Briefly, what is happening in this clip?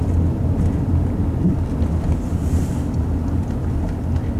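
Car interior noise while driving slowly.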